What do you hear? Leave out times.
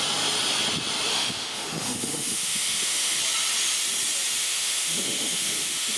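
Steam hissing steadily from standing steam locomotive 3016, a NSW 30 class tank engine.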